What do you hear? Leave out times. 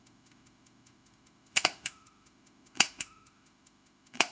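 AChS-1M Soviet aircraft cockpit clock ticking faintly and steadily, while its chronograph push-buttons are pressed with sharp, briefly ringing clicks.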